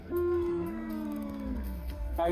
Mascot race ... part of a ProAm T20 Cricket final ... some small family involvement ... open lavalier mics clipped to base ball cap ...
20 August 2017, 17:30